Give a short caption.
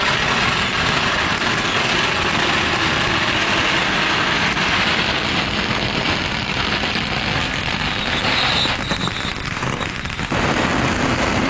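Long strings of firecrackers going off in a continuous dense crackle.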